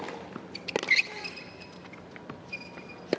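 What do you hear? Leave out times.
Tennis rally on a hard court.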